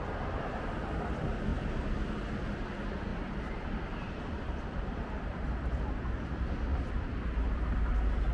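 City street ambience: a steady low rumble of road traffic, growing louder near the end.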